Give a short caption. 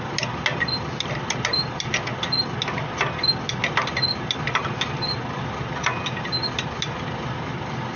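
A metal tool clicking and scraping as it turns the drum-brake adjuster of an Isuzu FRR truck, tightening the brake shoes.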